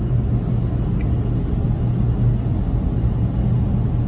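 Steady low background rumble with a constant hum, unchanging throughout.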